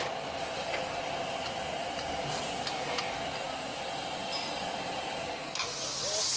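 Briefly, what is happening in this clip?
Cooking in a wok over a gas burner: frying noise and bubbling egg gravy for hor fun, with the long metal wok spatula scraping and knocking against the wok now and then.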